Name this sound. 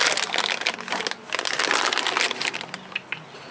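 plastic bag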